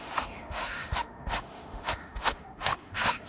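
A golden perch (yellowbelly) shifting and being handled on a plastic brag mat: a run of about ten irregular soft slaps and rustles.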